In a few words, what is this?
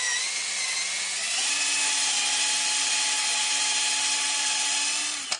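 power tool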